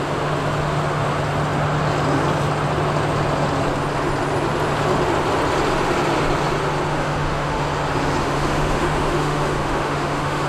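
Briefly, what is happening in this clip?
Kobelco SK380SR excavator's diesel engine running steadily, a constant low drone with no change in pitch.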